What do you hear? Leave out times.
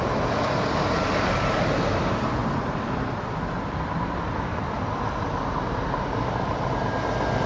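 Road traffic passing close by: cars and a line of lorries, with engine and tyre noise.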